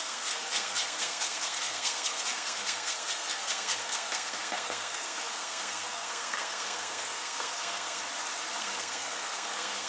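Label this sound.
grater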